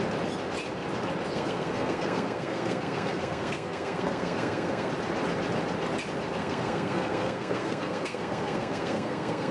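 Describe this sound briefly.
Circular sawmill running, belt-driven from a traction engine: the blade, drive and log carriage make a loud, steady mechanical clatter.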